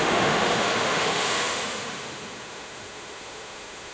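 Ocean surf breaking at the shoreline, a loud rush of water for about two seconds that then fades into the softer hiss of foam washing up the sand.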